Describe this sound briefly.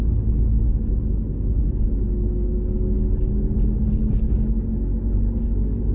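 Cabin noise of a moving hatchback: a steady low rumble of engine and tyres on the road, the engine note drifting slightly up and down.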